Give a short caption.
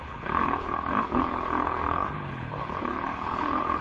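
Dirt bike engine revving hard and backing off over and over, pitch rising under throttle and dropping as the throttle is rolled off, heard from a camera mounted on the bike.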